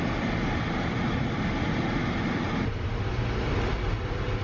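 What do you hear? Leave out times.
A car driving, heard from inside the cabin: a steady, loud low rumble of road and engine noise, shifting slightly a few times.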